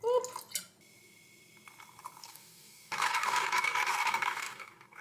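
Liqueur poured from a bottle over ice in a wine glass, then about three seconds in a loud fizzing hiss lasting about a second and a half as the spritz foams up and is stirred.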